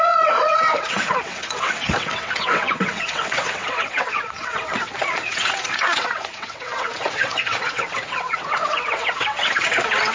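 A flock of caipira chickens clucking continuously while feeding. One louder drawn-out call sounds right at the start.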